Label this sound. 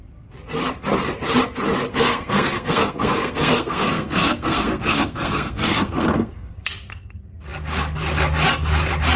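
hand saw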